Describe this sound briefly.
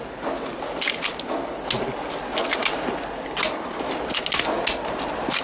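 A pistol's action clicking again and again as it fails to fire: sharp dry clicks of the trigger and of the gun being worked, a dozen or so at irregular intervals, some in quick pairs.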